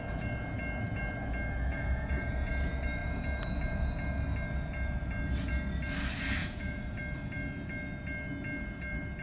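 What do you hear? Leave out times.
EMD SD60M and SD70MAC diesel locomotives rumbling as they move away, the engine sound slowly fading.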